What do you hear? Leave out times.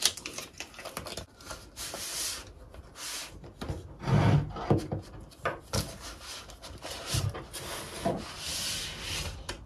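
Cardboard and paper being handled as a taped cardboard package of prints is opened: irregular rubbing and scraping strokes with light knocks.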